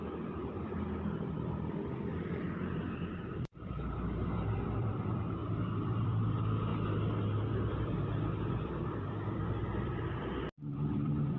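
Diesel trucks passing close by on a road, their engines running with a low hum that is loudest in the middle as a dump truck goes past. The sound breaks off for an instant twice, at cuts between clips.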